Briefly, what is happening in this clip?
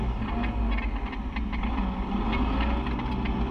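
Side-by-side UTV engine running while driving a muddy trail, its pitch rising and falling with the throttle.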